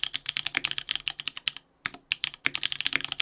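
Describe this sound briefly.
Continuous typing on a Dolumina65 custom mechanical keyboard with lubed Holychicky switches, a polycarbonate plate and GMK keycaps: a dense run of keystroke clacks, broken by a few short pauses.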